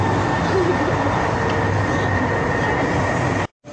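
Hong Kong MTR train heard from inside the car: a steady rumble with a thin, high, steady whine over it. The sound cuts off abruptly near the end for a moment.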